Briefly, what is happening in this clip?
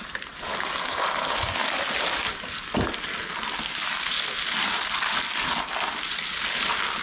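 A rubber-gloved hand working kimchi seasoning paste, red chili flakes with chopped mustard greens and green onions, through a large plastic tub: a steady wet rustle and squish with small clicks.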